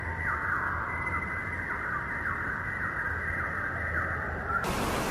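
Yellow-billed oxpeckers giving harsh rasping calls, a short downward stroke repeated about every two-thirds of a second. About a second before the end this cuts off into a wider hiss of outdoor ambient noise.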